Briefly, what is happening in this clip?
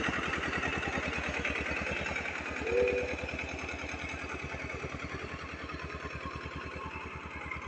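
TAFE 30 DI tractor's diesel engine running steadily under load while pulling a reversible mouldboard plough, fading slowly as the tractor moves away.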